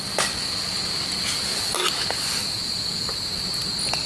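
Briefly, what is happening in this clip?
Steady high-pitched insect chorus from the surrounding countryside, unbroken throughout.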